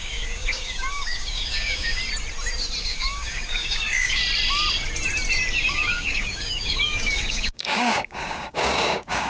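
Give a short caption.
Animal calls.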